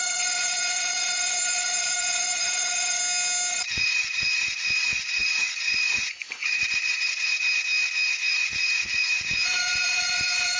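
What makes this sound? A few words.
CNC router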